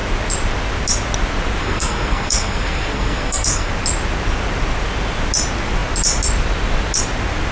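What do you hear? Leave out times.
Computer mouse clicking: about two dozen short, sharp clicks at an uneven pace, some in quick pairs, over a faint low hum.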